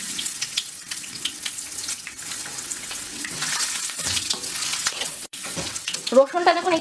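Garlic cloves frying in hot oil with whole spices: a steady sizzle with crackling pops, stirred with a spatula.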